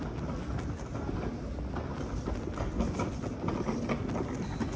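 Walking ambience on stone paving: irregular footstep clicks over a steady low rumble of the moving handheld microphone.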